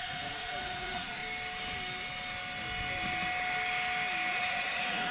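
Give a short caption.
Cordless handheld mini vacuum cleaner running steadily with a high, even motor whine, sucking spilled rice grains and bits of french fries off a car's floor carpet.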